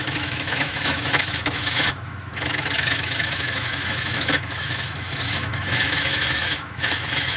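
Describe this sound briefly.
Wood lathe running steadily while a hand-held turning tool scrapes into the spinning wooden blank, a continuous rasping cut that breaks off briefly several times.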